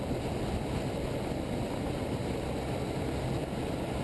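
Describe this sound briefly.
A 2009 BMW R1200GS's boxer twin running steadily at cruising speed under heavy wind rush, with a rattle from a broken camera mount.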